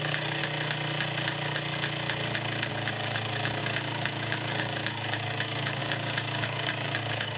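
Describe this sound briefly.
Early post-war Fyne Machinery toy steam engine running: its single cylinder beats fast and rattles as it turns the belt to a small driven model.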